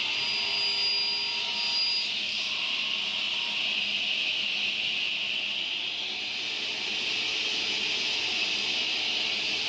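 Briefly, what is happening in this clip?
Holz-Her 1243 sliding table saw running, its 9 hp main blade and the 1 hp scoring blade at about 8,000 RPM both spinning, with a board being crosscut on the sliding table.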